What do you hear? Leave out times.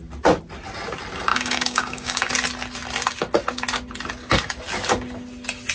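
Small plastic doll accessories and packaging being handled: a scatter of light clicks and rustles.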